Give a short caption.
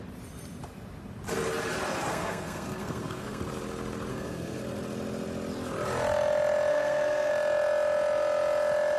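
Automatic vacuum packing machine running.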